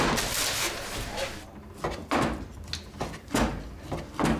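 Kitchen work clatter: several sharp knocks and clinks of utensils and dishes handled at a counter, irregularly spaced about a second apart.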